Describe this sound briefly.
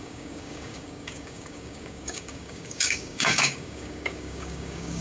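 Hands working white tulle net and non-woven bouquet fabric: a few short, sharp rustles and crinkles spread through an otherwise quiet stretch.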